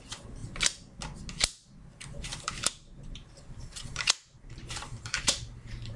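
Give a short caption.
Tarot cards being dealt one at a time from the deck onto a table mat: a string of sharp, crisp card snaps at irregular intervals, a dozen or more.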